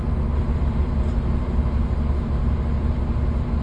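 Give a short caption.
Midland Red BMMO D9 double-decker bus under way, its diesel engine running steadily with road and body noise.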